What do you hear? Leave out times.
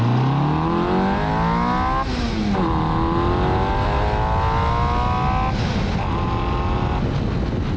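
Reliant 750cc four-cylinder engine of a small sports racing car, driven hard at speed. Its revs climb, drop and climb again many times.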